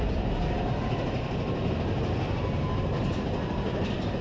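Big Thunder Mountain Railroad mine-train roller coaster running along its track, a steady rumble of wheels and cars heard from on board.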